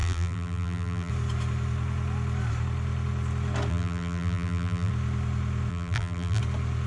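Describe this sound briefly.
An engine running steadily at a constant speed, with a few sharp clanks and knocks over it.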